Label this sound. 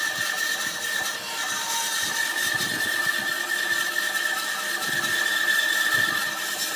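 bandsaw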